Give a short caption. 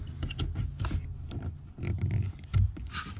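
Irregular sharp plastic clicks and knocks as a round cover cap is pried out of the Ford Focus's lower dashboard trim panel and the opening is worked with a plastic pry tool.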